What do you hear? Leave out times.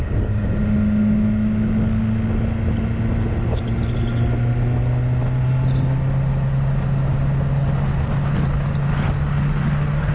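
Motorcycle engine pulling steadily on an uphill climb under constant wind rush, its note creeping slowly higher.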